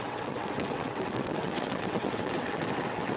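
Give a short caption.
Steady running noise of a moving road vehicle: a low engine hum under tyre and wind noise.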